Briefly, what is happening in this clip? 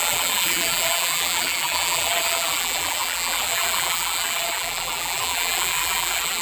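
Corded handheld vacuum cleaner running steadily while its nozzle is worked over fabric sofa cushions, a whining motor tone over a rushing air noise that wavers slightly in pitch.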